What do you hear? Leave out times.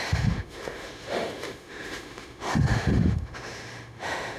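A woman breathing hard after exercise.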